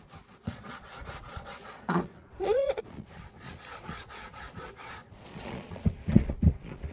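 Knife cutting on a wooden cutting board in quick repeated strokes, with a few heavier taps about six seconds in. A short animal call that rises then falls sounds at the start and again about two and a half seconds in.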